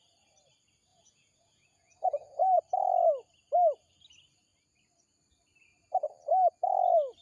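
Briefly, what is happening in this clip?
Spotted dove singing.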